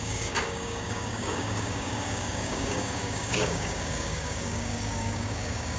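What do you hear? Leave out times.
Hydraulic excavators' diesel engines running steadily under load, with a few sharp metal clanks.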